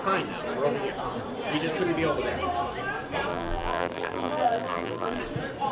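Indistinct chatter of several voices in a bowling alley, with no clear words.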